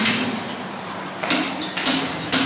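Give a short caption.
Hard-soled footsteps on a floor.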